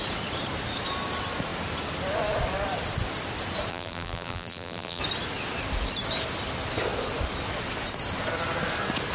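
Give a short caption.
Wild birds singing and calling: many short high chirps and trills over faint outdoor background noise.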